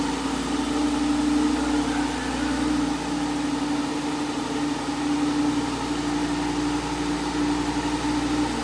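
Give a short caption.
Lamborghini Huracán Spider's V10 starting.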